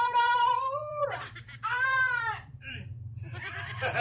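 A voice singing high, long-held notes. The first is held for about a second with a slight waver. The second, shorter one swells up and falls back in pitch.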